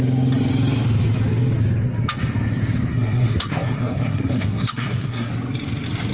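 A motor vehicle's engine running close by, a steady low drone, over busy street noise with a few sharp clicks.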